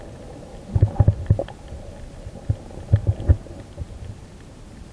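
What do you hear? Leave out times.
Muffled underwater sound picked up by a camera in a waterproof housing while snorkeling.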